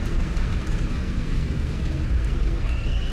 Gáldar, Gran Canaria, San Sebastian Square